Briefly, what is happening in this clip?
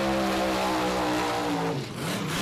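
Drag-racing car engine idling at the line.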